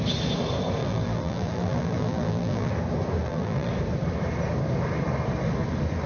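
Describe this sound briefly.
Ilyushin Il-76 transport aircraft passing low overhead, its four turbofan engines giving a steady, low rumble.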